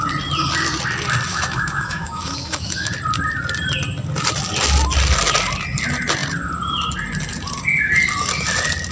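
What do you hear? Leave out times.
Plastic grafting bags and wrap crinkling and tearing as they are pulled off the grafted bonsai branches, in scattered sharp rustles. Birds chirp in short repeated calls throughout.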